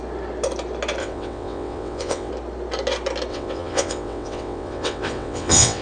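Slip-joint pliers working the hex nut off a BNC bulkhead connector on a small metal case, with faint, irregular metal clicks. About five and a half seconds in there is a single louder clatter as the pliers are put down on the bench mat.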